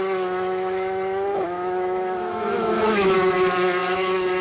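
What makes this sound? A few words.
motorcycle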